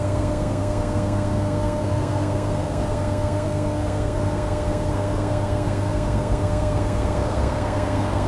berlin, friedelstraße: stromkasten - the city, the country & me: electrical pillar box
the city, the country & me: october 26, 2011